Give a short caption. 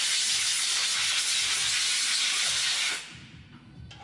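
Compressed-air blow gun blasting into a lathe chuck.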